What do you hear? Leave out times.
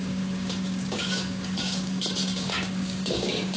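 Fried rice sizzling as it is stir-fried in a wok over a gas burner, a metal ladle scraping and clacking against the wok many times, over a steady low hum.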